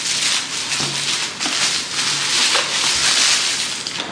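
Packaging rustling and crinkling as a parcel is opened by hand, coming in a few scratchy swells.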